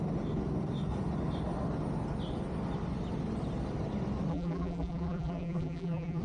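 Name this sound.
ambience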